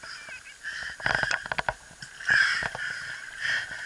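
A man breathing hard and rasping while he strains against a big fish on the line, with a quick run of sharp clicks and knocks about a second in.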